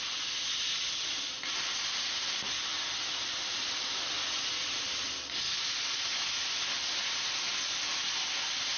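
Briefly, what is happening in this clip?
Plasma cutter running with a loud, steady hiss while cutting sheet metal, cutting out briefly about half a dozen times before starting again.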